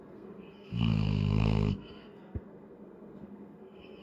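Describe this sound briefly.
Adult Labrador dog snoring in its sleep.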